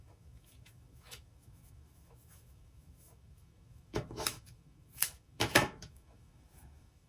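Fabric being handled: soft rubbing and rustling as a strip of checked homespun cloth is knotted around a stuffed muslin snowman, with a few louder brief rustles between about four and six seconds in.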